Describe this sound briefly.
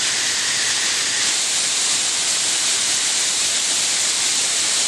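Waterfall pouring onto rocks close by.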